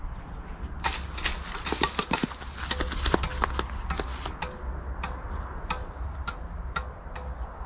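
An apple bouncing repeatedly on the strings of a tennis racket as it is kept up in the air, a run of sharp knocks at about two a second, over a low rumble.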